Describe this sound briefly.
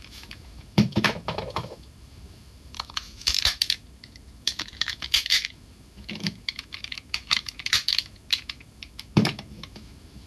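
Hard plastic parts of a DX Zyuohger combining robot toy clicking and rattling as they are handled and snapped together, in clusters of sharp clicks. There are a few duller knocks as pieces are set down.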